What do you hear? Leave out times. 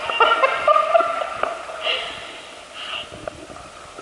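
A wet dog panting and snuffling close by.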